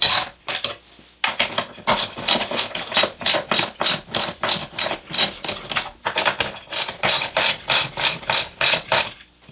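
Socket ratchet clicking as it runs nuts down onto carriage bolts: a quick, even run of clicks, about four or five a second. It pauses briefly about half a second in and stops near the end.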